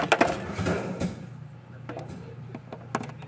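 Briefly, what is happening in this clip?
Plastic bread bag crinkling as it is handled and opened.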